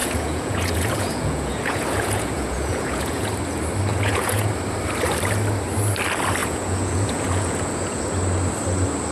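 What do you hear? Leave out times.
Steady rush of a wide, fast-flowing river, under a low rumble and a thin steady high whine.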